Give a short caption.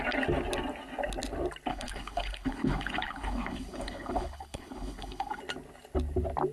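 Water noise heard through an underwater camera, with bubbling and many sharp clicks and knocks.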